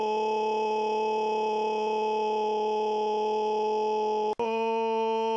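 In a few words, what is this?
scream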